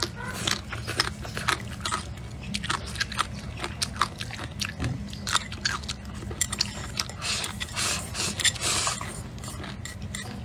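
Close-miked eating of rice with stir-fried pork and pickled peppers: a string of short, crisp crunches and chewing sounds, with a longer noisy stretch about seven and a half seconds in.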